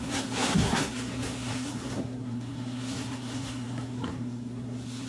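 Kittens rustling and scrabbling in tissue paper in a cardboard box, with a small knock about half a second in. A faint steady hum runs underneath.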